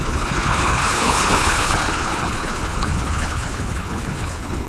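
Sea surf washing with wind rumbling on the microphone; the wash of the surf swells about a second in.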